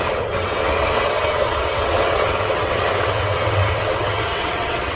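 Toy RC excavator's small electric motors and gears whirring steadily.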